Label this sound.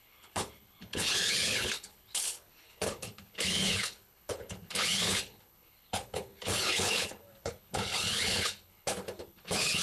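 cordless drill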